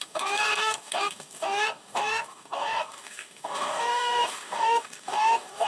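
A hen clucking in a long run of short calls, two or three a second, with a brief pause about three seconds in.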